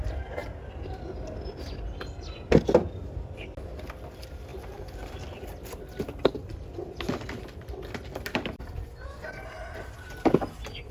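Several short sharp knocks, scattered a second or more apart, over faint bird calls.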